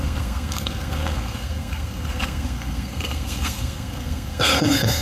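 Trading cards being flipped and slid through by hand: faint rustling, then several sharp clicks and taps near the end as the hard-edged mini framed autograph card is handled against the stack.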